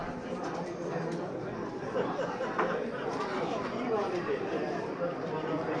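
Many people talking at once in a busy pub: a steady hubbub of overlapping voices, with one brief knock about halfway through.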